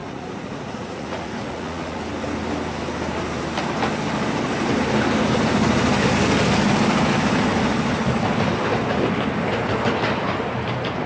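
A 7¼-inch gauge miniature train running along the track with a steady rumble of wheels on rails. The rumble grows louder to a peak about two-thirds of the way through, then eases, with sharp clicks of wheels over rail joints near the end.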